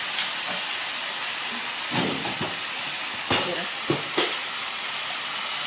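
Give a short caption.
Shrimp frying in hot oil in a wok, a steady sizzle.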